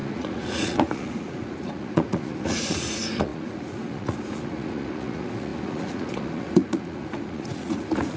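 A steady low mechanical hum, with several sharp knocks and clicks and a brief rustle about two and a half seconds in.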